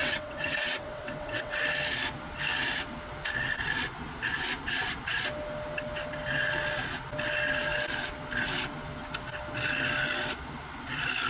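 Turning tool cutting spinning ashe juniper on a wood lathe: a run of short scraping cuts, each under a second, over a steady whine.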